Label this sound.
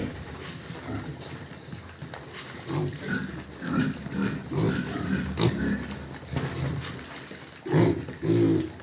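pig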